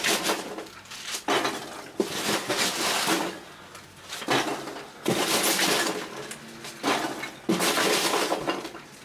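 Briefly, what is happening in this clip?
Handfuls of packing peanuts rustling and crackling as they are scooped out of a cardboard box, in several separate bursts.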